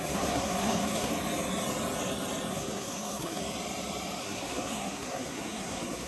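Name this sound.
gas torch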